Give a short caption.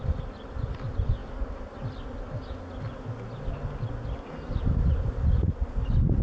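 Honeybees buzzing steadily over an open Langstroth-type hive while wooden frames are worked loose and lifted.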